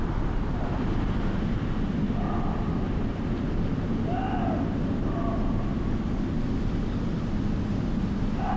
Muntjack on Malvern Hills, Malvern, UK - Muntjack
These very shy and infrequent visitors to our area are heard moving across the landscape of the hills on a windy night. I believe there are 2 of these deer in this clip captured with the microphones on the roof of the house.
I have placed the location where I believe the Muntjacks might be.
MixPre 6 II with 2 x Sennheiser MKH 8020s.
England, United Kingdom, 14 June 2021